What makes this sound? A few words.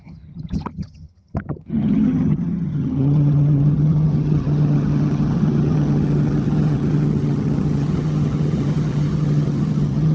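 motorboat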